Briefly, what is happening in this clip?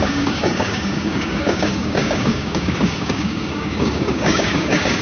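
A train of passenger coaches rolling steadily past close by, the wheels clacking over the rail joints in many quick, irregular knocks over a continuous rumble.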